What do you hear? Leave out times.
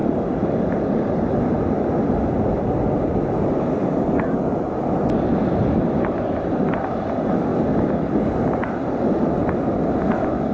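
Whitewater rushing loudly through a cascade under a logjam, a steady deep wash of noise.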